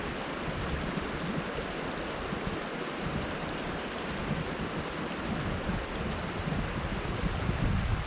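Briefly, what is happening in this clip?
Shallow rocky creek water running steadily over stones in a riffle.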